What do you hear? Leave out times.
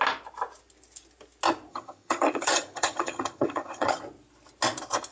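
Metal parts clinking, scraping and rattling in irregular bursts, with a few sharp knocks, as a replacement washing-machine motor is handled and fitted into its mounting by hand.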